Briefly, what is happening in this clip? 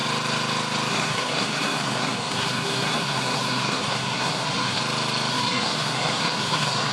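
Small gas engine of a Powerhorse 22-ton hydraulic log splitter running steadily at a constant speed.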